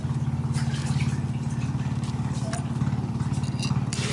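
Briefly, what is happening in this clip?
A steady low mechanical hum throughout, with scattered light clicks and taps of small metal bicycle caliper-brake parts being handled and fitted together.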